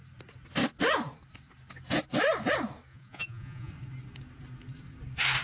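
Pneumatic impact wrench fired in short trigger bursts: three quick pairs of blips, each ending in a falling whine. A short hiss follows near the end.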